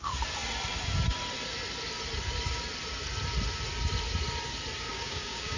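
Steady hiss with a faint high whistle from the open valve stem of a small turf tire as Slime tire sealant is squeezed in through a hose, the building pressure pushing air out past the hose. A low knock about a second in.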